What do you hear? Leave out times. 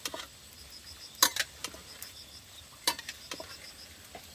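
Crickets or similar insects chirping steadily in the background.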